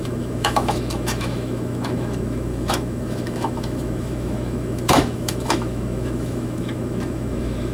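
Scattered clicks and knocks of a GeForce FX 5200 graphics card being pushed into its AGP slot inside a PC case, with plastic and metal parts tapping. The loudest, a sharp click about four and a half seconds in, is the card snapping into its slot.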